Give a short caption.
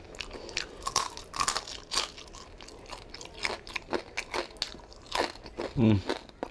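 A person biting and chewing crispy pata, the deep-fried pork knuckle skin crunching and crackling close to the microphone in many quick, irregular bites.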